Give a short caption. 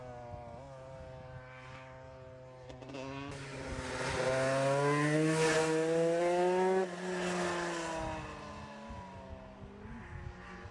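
Racing motorcycle engines at full throttle, their note rising through the gears with short breaks at each upshift.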